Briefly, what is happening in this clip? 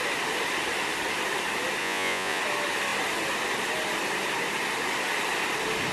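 Steady rush of churning water in a cruise ship's wake, over the low rumble of the ship under way.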